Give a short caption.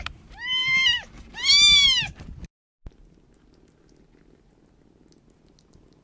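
A very young kitten mewing.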